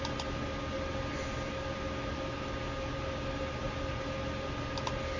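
Computer mouse clicks, a quick pair about half a second in and another pair near the end, over a steady electrical hum.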